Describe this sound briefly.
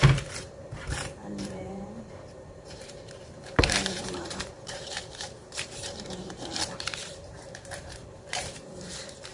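Paper banknotes rustling and crinkling as they are pulled by hand out of a small can-shaped coin bank, with a few sharp knocks.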